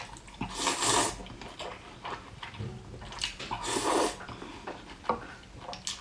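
A person slurping sesame-sauced glass noodles: two long wet slurps, about half a second in and about three and a half seconds in, with shorter mouth sounds between.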